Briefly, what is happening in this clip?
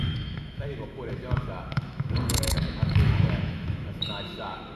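A basketball bouncing and being dribbled on a hardwood gym floor, with irregular sharp thumps, and people talking over it at times.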